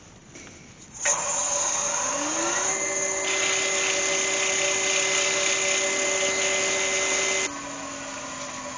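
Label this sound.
wood lathe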